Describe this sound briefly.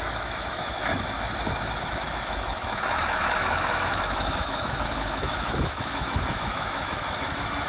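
1996 International 4700 service truck's T444E V8 turbo-diesel engine running as the truck is driven slowly, the engine note swelling briefly a couple of times.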